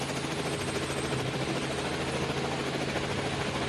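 Light helicopter with a shrouded tail rotor flying: a fast, steady rotor chop over a continuous engine hum.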